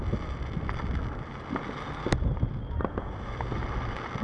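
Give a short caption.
Fireworks display going off: scattered sharp bangs and crackles, some in quick clusters, over a steady low rumble, heard from inside a car.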